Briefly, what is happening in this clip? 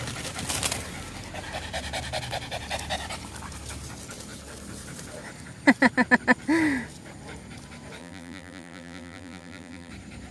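A dog panting in quick, rhythmic breaths.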